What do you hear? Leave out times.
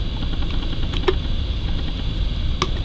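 A metal loom pick clicking and ticking against the pegs of a sock loom while knitting over, in a few scattered light clicks.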